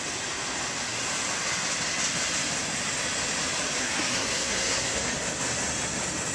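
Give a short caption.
Freight cars of a mixed freight train rolling past: steel wheels running on the rails.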